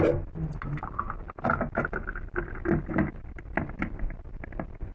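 Thick mango shake poured from a blender jar into a glass: an irregular patter of glugs and splashes, with a louder knock near the end.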